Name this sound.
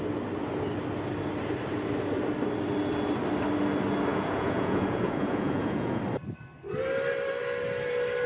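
train whistle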